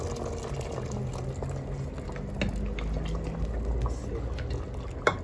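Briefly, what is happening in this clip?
Mutton and its stock poured and scraped from a pressure cooker into a pot of simmering vegetable stew: liquid splashing and sloshing, with several sharp knocks of a wooden spatula against the metal cooker.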